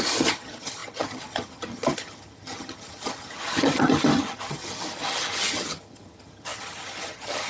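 Cardboard box and packaging being handled: irregular rustling and scraping as the box is opened and a tray of garden lights is slid out, loudest about three and a half seconds in.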